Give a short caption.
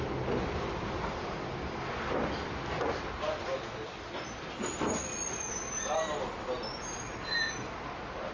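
Tram running along its rails.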